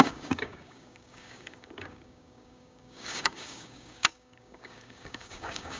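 Mostly quiet, with a few sharp clicks from fishing gear being handled on a bass boat's front deck. A short rush of noise leads into one click about three seconds in, and the sharpest click comes about a second later.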